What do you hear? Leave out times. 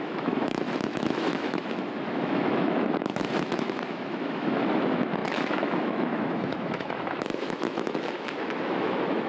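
Fireworks display: aerial shells bursting in a dense, continuous barrage, many sharp bangs over a steady crackle.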